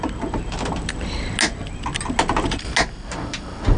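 Side cutters snipping off the wire ends of a rewound transformer's windings at its terminals: two sharp snips about a second and a half apart, with fainter metallic ticks between.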